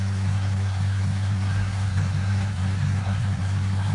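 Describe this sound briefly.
Two-seat gyrocopter's engine and pusher propeller running steadily as it taxis, a constant low drone.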